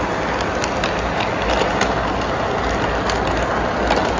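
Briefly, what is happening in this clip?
Model electric train running around its track: a steady rolling rumble from the locomotive and cars, with many short irregular clicks from the wheels on the track.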